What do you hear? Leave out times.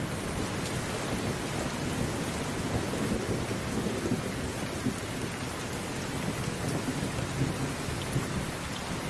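Steady rain with rolling thunder.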